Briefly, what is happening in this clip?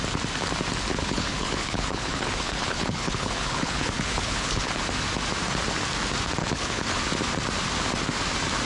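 Heavy rain falling on an umbrella held overhead: a dense, steady patter of countless drops.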